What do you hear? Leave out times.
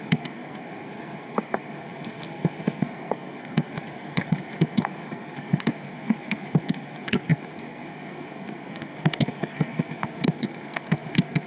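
Computer keyboard typing: sharp, irregular keystrokes in quick bursts with short pauses between, over a faint steady hiss.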